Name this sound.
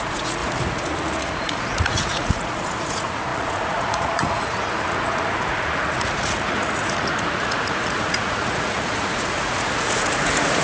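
wind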